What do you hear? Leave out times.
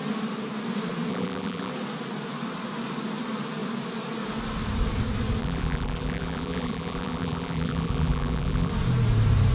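Many honey bees buzzing steadily at the hive entrance as they fly in and out.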